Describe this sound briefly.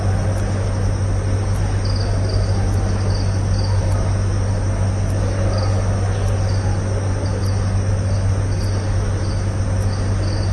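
Steady low hum.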